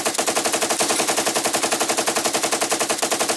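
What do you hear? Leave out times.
Turret-mounted PKM 7.62 mm machine gun firing: five short bursts.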